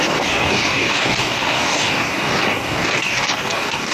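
Camping stove burning with a steady hiss, melting snow. From about three seconds in, a run of sharp clicks and knocks from gear being handled beside it.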